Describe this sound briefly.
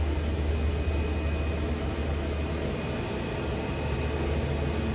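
Passenger ferry's engine running with a deep, steady drone and a thin high whine. A lower engine note slides down and back up a few times as the ferry manoeuvres toward the pier.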